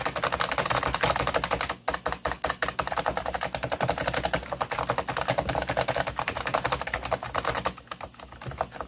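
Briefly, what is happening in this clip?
Hansung electrostatic-capacitive (contactless) keyboard being typed on fast: dense runs of keystrokes broken by brief pauses, making a key noise the owner calls grating.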